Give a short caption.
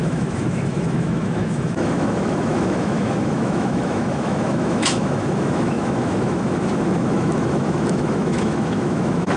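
Steady airliner cabin noise in flight inside an Airbus A330-300, the low, even rush of engines and airflow around the fuselage.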